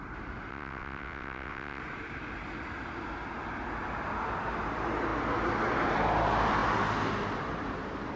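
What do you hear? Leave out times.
A train passing close by.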